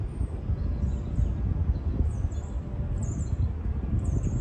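A small bird repeatedly giving short, high chirps, about one a second, over a low outdoor rumble.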